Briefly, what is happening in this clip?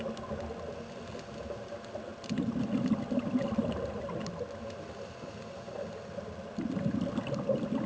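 Scuba diver breathing through a regulator underwater.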